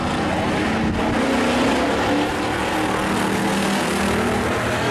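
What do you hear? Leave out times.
Several hobby stock race cars' engines running hard as the pack races around the track, loud and continuous.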